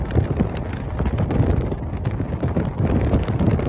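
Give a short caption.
Wind rushing and buffeting on a phone microphone filmed from a moving vehicle, with many crackling spikes over a steady low rumble.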